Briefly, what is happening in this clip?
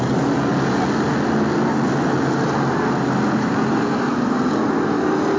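Several BriSCA F1 stock cars' V8 engines running hard in a race. Their pitch rises and falls as they rev through the bend and pass, making a loud, continuous engine noise.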